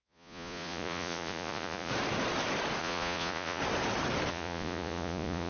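Ocean surf: a steady rushing wash of breaking waves that fades in about half a second in, after a moment of silence.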